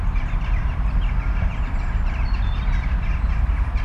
Oxford rush hour, heard from a distant position, in Oxford University Park, amplified.
(Sony D50, Primo EM172)
14 March 2014, ~18:00